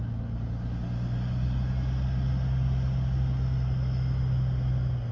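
A vehicle engine running steadily: an even, low hum that holds the same pitch throughout.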